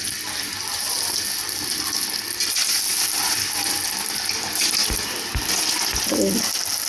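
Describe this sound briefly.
Battered potato fries deep-frying in hot oil in an aluminium karahi: a sizzle that starts suddenly as the first fries are dropped in and grows as more go in. A few sharp clicks of a metal spoon against the pan.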